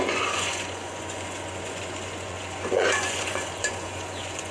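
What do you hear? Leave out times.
Boiled rice being stirred into chicken and vegetables in a metal pot.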